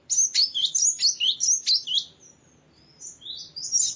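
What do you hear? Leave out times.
Caged cinereous tit (gelatik batu) singing.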